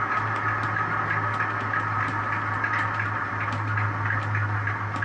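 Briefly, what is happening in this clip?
OO gauge model train running on the layout.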